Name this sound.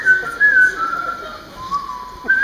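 whistling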